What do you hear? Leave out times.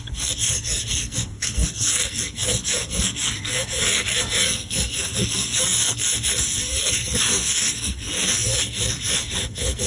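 Black oil pastel stick rubbed rapidly back and forth on drawing paper, a continuous run of quick short strokes as the figure is filled in.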